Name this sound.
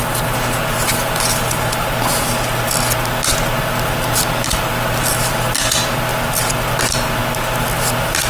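trading cards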